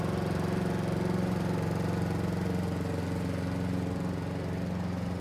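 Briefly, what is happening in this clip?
Walk-behind petrol rotary lawn mower running steadily while cutting grass, its engine hum holding an even pitch. The level rises and falls a little as the mower moves about the lawn.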